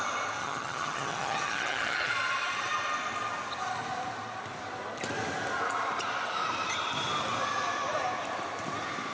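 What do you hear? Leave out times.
Table tennis balls clicking off bats and the table in rallies, over a steady babble of many voices in a sports hall.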